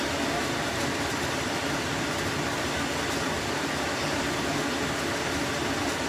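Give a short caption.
A steady, even rushing hum, like a fan running, with no breaks or changes.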